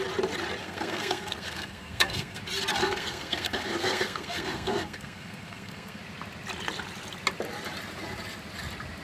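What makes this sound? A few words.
pouring water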